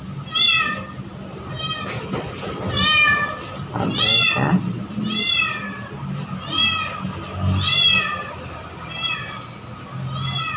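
An animal crying over and over: about ten high-pitched calls, each rising then falling, roughly one every second.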